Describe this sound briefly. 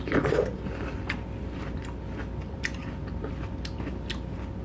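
Close-up eating sounds of a person biting into slices of fresh watermelon.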